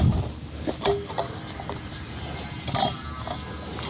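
Metal trampoline frame tubes knocking and clinking as they are handled and pushed together, with a few separate knocks and the loudest, sharp clank about three seconds in.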